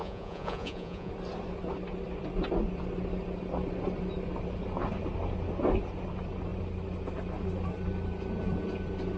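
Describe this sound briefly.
Car driving over a rough dirt track: a steady engine hum under low tyre rumble, with scattered knocks and rattles as it goes over stones and bumps.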